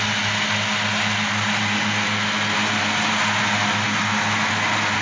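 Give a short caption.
Claas Cougar 1400 self-propelled mower running at steady working revs while mowing grass, its engine and spinning mower units making a dense, even din.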